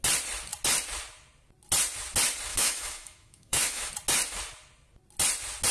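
Toy revolver cap gun firing red plastic ring caps: about ten sharp pops in quick clusters of two or three, each followed by a short ringing tail.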